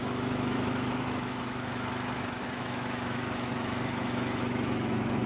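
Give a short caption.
Riding lawn mower's small gasoline engine running steadily as the mower is driven, heard from the driver's seat.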